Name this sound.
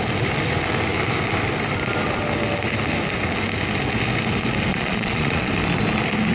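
welding arc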